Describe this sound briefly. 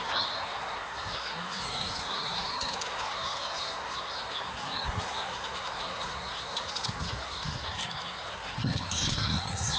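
Small songbirds chirping and singing over a steady background hiss of outdoor noise.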